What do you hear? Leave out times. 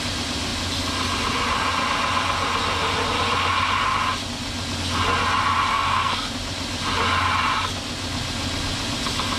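KMG 2x72 belt grinder running, with a steel railroad-spike piece pressed against the moving belt and grinding in long stretches.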